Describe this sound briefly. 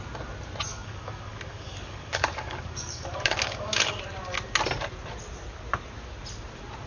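Cooked mud crab shells being cracked and pulled apart by hand over a plastic colander: irregular sharp cracks and snaps, over a low steady hum.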